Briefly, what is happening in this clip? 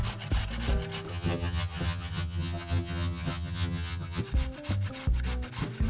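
Raw potatoes being grated on the coarse side of a metal box grater.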